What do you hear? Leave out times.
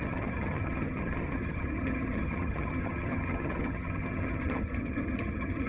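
Go-kart engine running as the kart drives, heard from on board as a steady drone with a low rumble.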